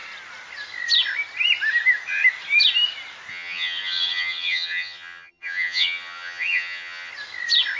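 Small birds chirping and calling in short, high notes, with a rapid trill near the middle. There is a brief break about five and a half seconds in, after which a similar run of calls follows.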